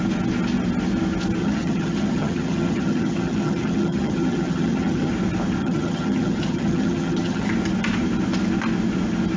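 Steady drone of a grapple truck's diesel engine running the hydraulic knuckleboom loader as the grapple swings, with a few light clicks near the end.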